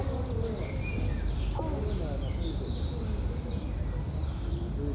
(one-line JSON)
{"title": "petanque ground at the city stadium, Maribor, Slovenia - preparing the grounds", "date": "2012-06-14 16:11:00", "description": "old men with rakes prepare the gravel surface of the petanque grounds, tennis is player out of view just over the fence, and a small child converses with his parents.", "latitude": "46.56", "longitude": "15.64", "altitude": "278", "timezone": "Europe/Ljubljana"}